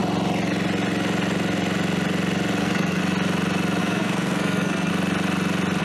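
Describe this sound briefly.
Genuine Buddy 125 scooter's 125cc four-stroke single idling steadily through a new Prima stainless exhaust. The owner thinks it might have an exhaust leak.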